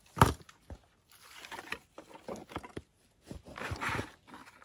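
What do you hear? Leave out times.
Dry, stony soil being scraped and crunched in short strokes.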